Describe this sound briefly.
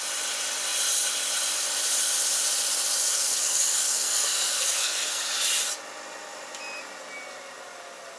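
150-grit sandpaper rubbing against a small wooden yoyo half spinning on a Record Power wood lathe: a steady hiss of abrasive on wood over the lathe motor's hum.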